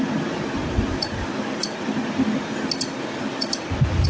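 Computer mouse buttons clicking quietly, a handful of sharp clicks, some in quick pairs, as shapes are selected and dragged. Near the end there is a soft low bump.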